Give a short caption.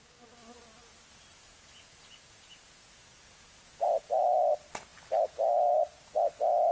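Spotted doves cooing.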